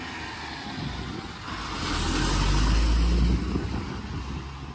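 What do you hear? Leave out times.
Tata tipper truck's diesel engine running as the truck drives slowly past at close range.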